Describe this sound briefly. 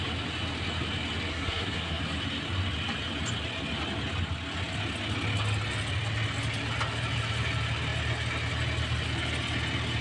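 Passenger jeepney's diesel engine running under way, with road noise, heard from the driver's seat in the open cab.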